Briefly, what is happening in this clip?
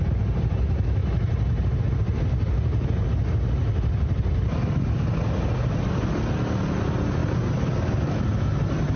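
Steady street traffic noise at a busy intersection: a continuous low rumble of motorcycles and cars passing.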